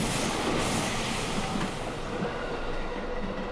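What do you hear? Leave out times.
A freight train rolling past on the line, its steady rumble and hiss fading as the train moves away.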